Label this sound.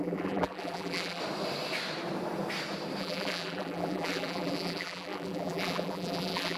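machinery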